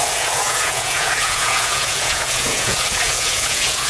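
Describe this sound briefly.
Napa cabbage leaves being pulled apart and handled in a stainless steel bowl, crisp crackling rustles coming in uneven bursts.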